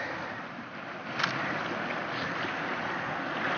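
Sea waves washing and surging over rocks and pebbles, swelling louder over the last couple of seconds, with one short sharp click about a second in.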